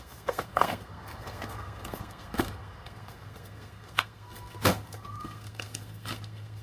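Small items and their packaging being handled: scattered sharp clicks and knocks, a few seconds apart, over a steady low hum, with a few faint short chirps.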